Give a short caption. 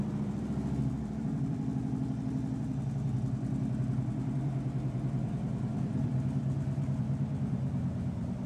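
The V-twin engine of a 2011 Harley-Davidson Road King catches and settles into a steady, even idle, just after an oil change and tune-up.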